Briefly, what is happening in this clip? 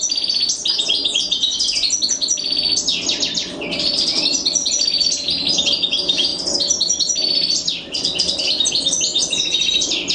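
European goldfinches chirping.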